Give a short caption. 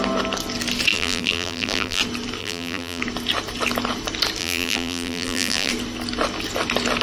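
Baby macaque biting and chewing kernels off a piece of corn on the cob: soft, irregular little crunching clicks.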